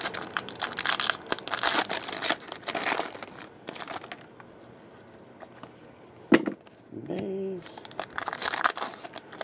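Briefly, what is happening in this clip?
Foil trading-card pack wrappers being torn open and crinkled, in two spells.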